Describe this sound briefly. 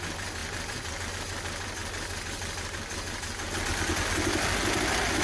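1972 Triumph Spitfire Mark IV's four-cylinder engine with twin carburettors idling steadily.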